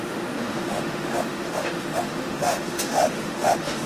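Noodler's Tripletail fountain pen nib scratching faintly across lined paper in short repeated strokes, about two a second, beginning about a second in.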